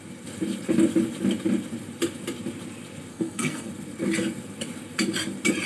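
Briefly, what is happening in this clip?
Metal spatula stirring pointed gourd pieces in poppy-seed paste in a metal pan.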